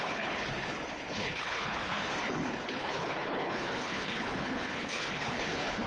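Hockey crowd in an arena cheering and shouting, rising in repeated loud surges, with thuds mixed in.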